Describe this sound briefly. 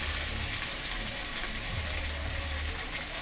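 Marinated chicken leg piece deep-frying in hot oil in a steel kadai: a dense sizzle that starts loud as the piece goes into the oil and eases slightly, with scattered pops and crackles.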